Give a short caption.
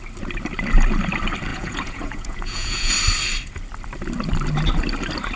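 A scuba diver breathing underwater through a regulator.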